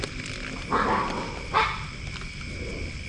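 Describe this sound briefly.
Dogs barking a few short times, over a steady high insect drone.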